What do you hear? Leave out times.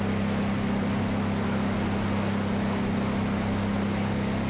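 Yamaha 250 outboard driving a fishing boat at speed: a steady, unchanging drone with the rush of water from the hull underneath.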